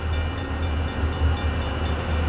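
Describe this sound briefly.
BNSF freight train approaching and passing at speed behind GE wide-cab diesel locomotives.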